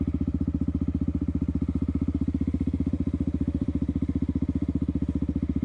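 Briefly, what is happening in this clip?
Honda XR250 Tornado's air-cooled single-cylinder four-stroke engine running steadily at low throttle as the motorcycle is ridden slowly along a dirt trail.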